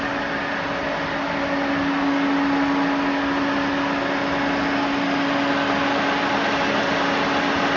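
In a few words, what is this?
machine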